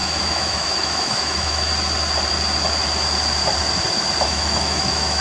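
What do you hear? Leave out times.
Doosan DX225LC crawler excavator's diesel engine running, its low hum dipping now and then, with scattered metallic clicks and clanks from the machine.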